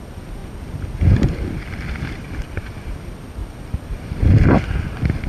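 Lake water lapping against the side of a small fishing boat, with wind on the microphone and two louder splashy slaps, one about a second in and a louder one about four seconds in.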